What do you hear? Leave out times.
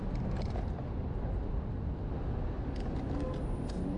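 City street traffic noise heard from a moving bicycle.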